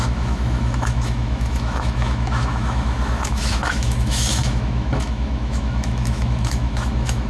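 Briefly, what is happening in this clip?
Paper handling: a planner page and sticker sheets being picked up, moved and smoothed by hand, giving scattered light rustles and small taps.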